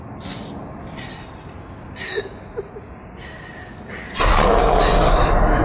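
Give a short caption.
A woman crying: short, shaky gasping breaths and sighs.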